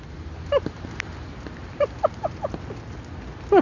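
Steady rain, with a woman's short bursts of soft laughter: a quick run of chuckles about two seconds in and more laughter starting near the end.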